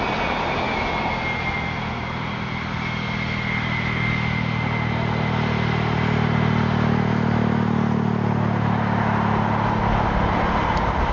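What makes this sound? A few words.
jet engine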